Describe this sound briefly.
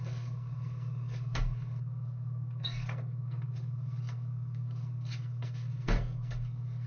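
Front door with a keypad lock being handled, opened and shut: soft clicks.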